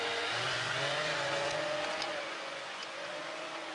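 Camper van engine pulling away, its note rising as it gets under way, then fading as the van drives off. A sharp click comes about two seconds in.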